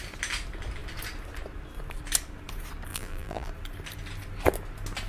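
Close-miked eating sounds: soft wet mouth and chewing noises from eating a cream cake, with a spoon clicking and scraping on the plate. One sharper click comes near the end.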